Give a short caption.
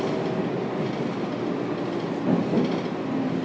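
Electric train running, heard inside the JR Kyushu 813 series motor car. The motor whine slowly falls in pitch as the train slows.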